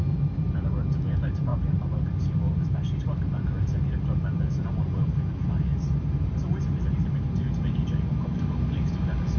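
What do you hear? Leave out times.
Steady cabin noise of an Embraer E190 airliner in flight: a deep drone of the airflow and its General Electric CF34 turbofan engines, with a few faint steady whine tones above it.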